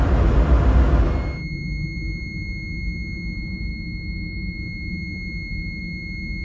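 Loud engine-room machinery noise for about the first second and a half, then the alarm buzzer of a Framo cargo pump control panel sounds as one steady high-pitched tone over a low machinery hum, set off during an alarm test.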